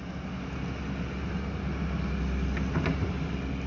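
Diesel engine of a Hyundai wheeled excavator running steadily while it works, with a short knock about three seconds in.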